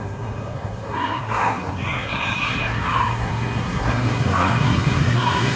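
Chickens clucking, with a rooster crowing about one and a half seconds in, over a low steady hum.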